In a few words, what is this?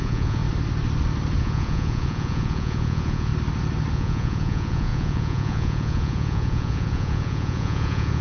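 truck engine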